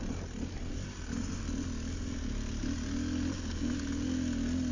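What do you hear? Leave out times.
Dirt bike engine running under load, the revs rising and falling with the throttle.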